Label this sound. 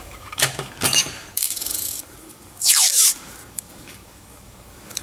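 handling noise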